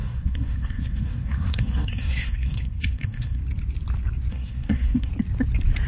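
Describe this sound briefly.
Young raccoon chewing grapes up close: an irregular run of small clicks and smacks from its mouth.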